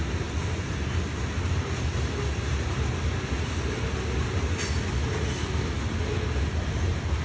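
Loaded grain hopper cars of a freight train rolling past, a steady low rumble of wheels on the rails.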